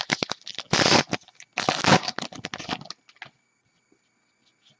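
Trading-card pack wrapper being torn open and crinkled by hand, a run of rapid crackling rustles lasting about three seconds, followed by a few faint ticks as the stack of cards is handled.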